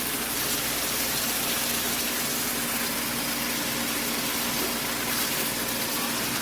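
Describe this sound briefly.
A steady machine hum with a few fixed low tones, over a constant water-like hiss; it does not change.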